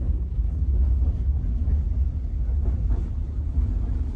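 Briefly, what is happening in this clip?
Steady low rumble of a moving White Pass & Yukon Route narrow-gauge passenger car, heard from inside the car as it rolls along the rails.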